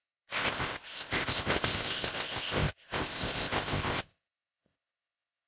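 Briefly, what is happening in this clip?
Compressed-air blow gun hissing in three long, loud blasts, the last one shorter, blowing a motorcycle stepper-motor housing dry after cleaning it.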